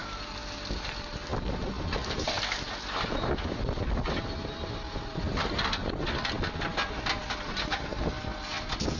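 JCB backhoe loader's diesel engine running under load while its rear bucket scrapes and crunches through broken rock and paving stones, with stones knocking and grinding against the steel bucket.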